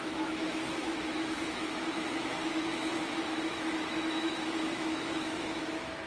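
Jet engines of a taxiing Boeing 787 airliner: a steady rushing hiss with a low hum and a faint high whine. The sound drops off suddenly about six seconds in.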